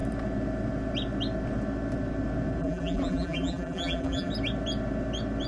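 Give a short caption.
Hatching chicks peeping.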